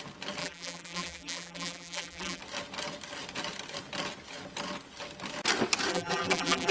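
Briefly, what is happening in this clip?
Hand-cranked boring machine driving an auger bit into a timber: a fast, steady clatter of its gearing as the crank turns, with the bit chewing through the wood.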